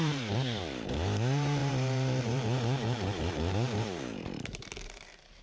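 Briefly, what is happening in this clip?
Two-stroke chainsaw revving up and down again and again, its pitch swinging between near-idle and full throttle.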